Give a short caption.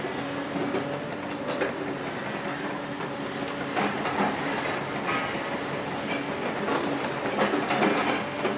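Doosan DX255LC-5 crawler excavator's six-cylinder diesel engine running steadily while its grab digs into a heap of demolition rubble.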